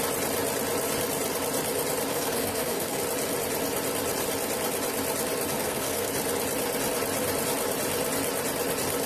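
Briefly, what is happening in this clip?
XB0320 automatic outside-seam pattern sewing machine stitching around a shoe upper.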